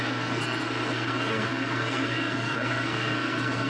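A machine's steady hum with a constant low drone, running without change.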